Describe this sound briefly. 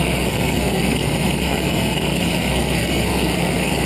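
Steady drone of a light high-wing airplane's engine and propeller in cruise, with rushing air over it. The pitch and level stay unchanged throughout.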